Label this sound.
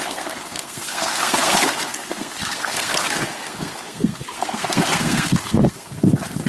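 water splashing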